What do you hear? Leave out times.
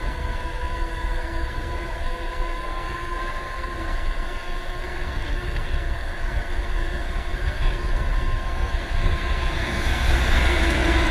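Electric bike's motor whining steadily at cruising speed, with wind buffeting the microphone.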